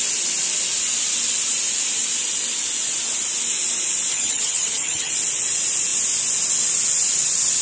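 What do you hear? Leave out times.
A steady high-pitched hiss, level throughout.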